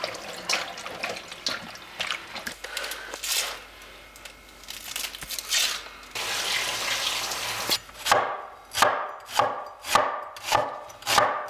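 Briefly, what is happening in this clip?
Kitchen tap running into a steel colander in the sink while a hand rinses cut fish pieces.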